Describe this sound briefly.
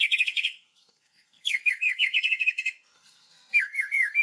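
White-rumped shama singing.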